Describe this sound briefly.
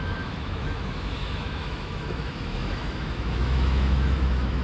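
Car driving on a town street: steady engine and road rumble, with several passing vehicles swishing by.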